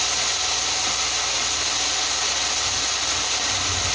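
Beef cubes and sliced vegetables sizzling in oil in a stainless steel frying pan over high heat, a steady hiss.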